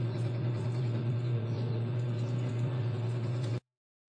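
A steady, loud low hum with a rough rattling edge, like a small motor or fan running, that cuts out suddenly near the end.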